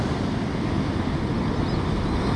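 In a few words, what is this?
ocean surf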